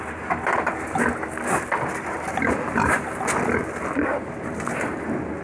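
Domestic pig grunting now and then, mixed with irregular knocks and scuffs.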